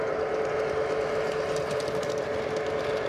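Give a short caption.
LGB G-scale model train running along its track.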